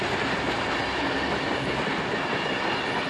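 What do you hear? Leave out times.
A train approaching and passing.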